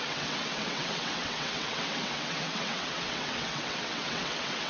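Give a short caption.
Minoh Falls, a tall, narrow waterfall, plunging into its plunge pool: a steady, even rush of falling water that does not change.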